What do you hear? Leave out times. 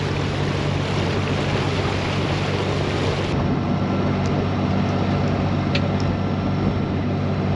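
Narrowboat engine running steadily under way, a low even hum.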